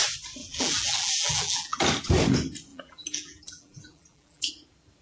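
A paper napkin being handled and crumpled, rustling for a couple of seconds, with a thump on the table a little over two seconds in.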